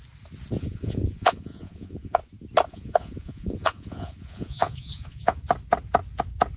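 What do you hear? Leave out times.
Cleaver chopping garlic on a round wooden chopping board.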